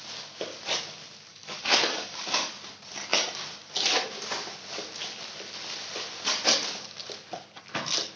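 Plastic packaging crinkling and rustling in short, irregular bursts as a parcel is unwrapped by hand.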